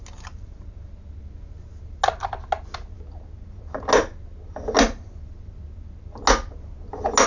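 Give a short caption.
Brass cartridge cases and reloading gear handled on a bench: a few faint ticks.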